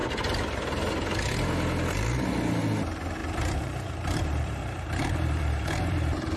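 New Holland Dabang 85 tractor's diesel engine running steadily, driving a belt-powered wheat thresher. A brief rush of noise recurs about once a second over the engine.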